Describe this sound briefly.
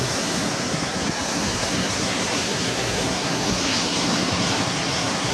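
Ocean surf breaking and washing up a sandy beach in a continuous rush, swelling each time a wave breaks.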